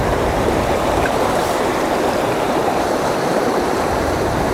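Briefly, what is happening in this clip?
Steady rush of a fast, rocky river, water running over riffles and around boulders, unbroken and even in level.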